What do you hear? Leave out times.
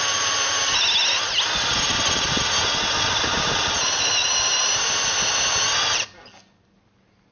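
A Champion step bit, driven by a cordless drill, squealing loudly and steadily as it cuts into stainless steel sheet with cutting fluid.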